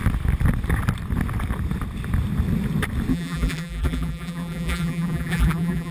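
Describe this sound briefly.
Whitewater of a river standing wave rushing and splashing right against a GoPro at water level.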